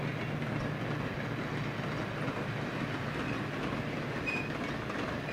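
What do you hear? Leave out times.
Grand Trunk Western EMD SD40 diesel locomotives passing under power, their 16-cylinder two-stroke engines running steadily.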